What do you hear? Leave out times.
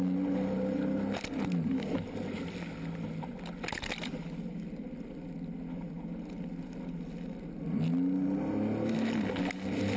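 Jet ski engine running at speed over choppy water, its pitch rising several times as the throttle opens, with spray and waves splashing against the hull.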